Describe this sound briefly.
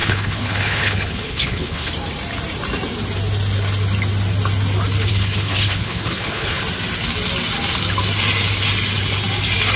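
Water dripping and splashing in a steel bowl as raw chicken liver and gizzard pieces are rinsed and lifted out, with a few small knocks. A low hum comes and goes underneath.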